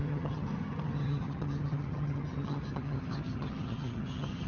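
Chalk writing on a blackboard: light taps and scratches of the chalk as a word is written out, over a steady low room hum.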